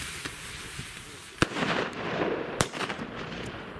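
Aerial fireworks: a hiss dies away, then two sharp bangs a little over a second apart, the first followed by a rolling echo, with faint crackles around them.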